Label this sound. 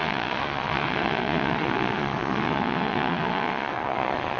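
jet engine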